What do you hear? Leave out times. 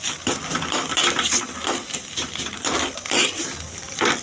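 A metal spatula stirring chopped onions frying in oil in a pan: rapid, irregular scraping and clinking of metal on the pan over a steady sizzle.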